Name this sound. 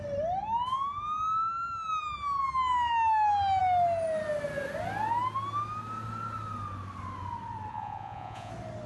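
fire engine siren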